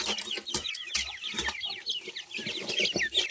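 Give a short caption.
A brood of francolin (teetar) and pheasant chicks peeping continuously: a dense chorus of short, high, falling peeps, with occasional taps and scratches in loose soil.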